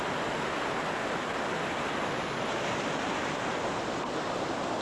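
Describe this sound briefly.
Rushing white water of a river rapid: a steady, loud wash of water pouring over rocks.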